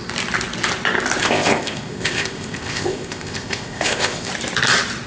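A clear plastic bag crinkling and rustling as it is handled and rummaged through, with irregular small clicks and taps. The loudest rustle comes near the end.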